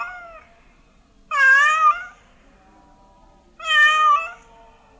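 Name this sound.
cat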